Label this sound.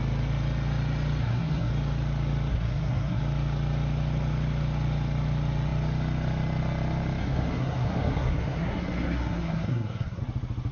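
ATV engine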